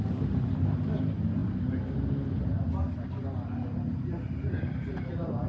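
Steady low rumble of a car engine running nearby, with faint chatter of people in the background.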